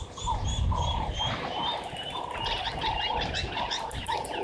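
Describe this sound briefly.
Several birds calling at once.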